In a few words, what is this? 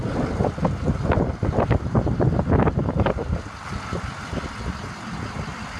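truck engine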